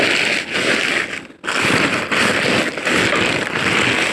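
Thin plastic carry bag crinkling and crackling as a hand presses and kneads soft steamed rice-flour dough inside it, in repeated strokes with a brief pause about one and a half seconds in.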